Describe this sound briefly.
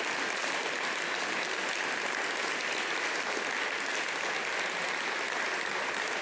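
A congregation applauding.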